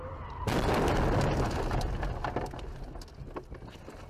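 Car collision heard from inside the cabin through a dashcam microphone: a sudden loud crash about a second in, followed by a second or so of noisy crunching that fades into scattered knocks and rattles.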